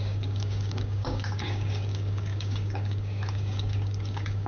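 A ladle pressing and beating soft cooked keşkek wheat in a metal pot: faint squishing with scattered light knocks, one sharper knock about a second in. The wheat is being pounded until it turns sticky and gum-like.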